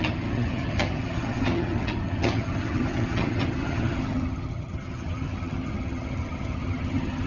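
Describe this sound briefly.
An engine running steadily to drive a skid steer concrete mixer bucket's hydraulic paddle motor as the paddles turn.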